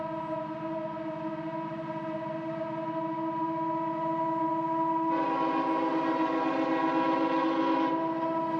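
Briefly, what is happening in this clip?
Norfolk Southern diesel locomotives working hard up a grade, a loud steady droning whine that grows slowly louder as they approach.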